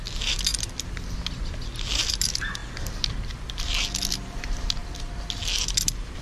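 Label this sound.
climbing rope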